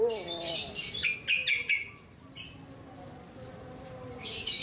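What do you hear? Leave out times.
Barbary dove (puter pelung) cooing: a short falling note.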